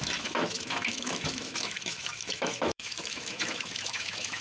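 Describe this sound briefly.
Tap water running and splashing into an aluminium pot as eggs are washed, with many light knocks and clinks.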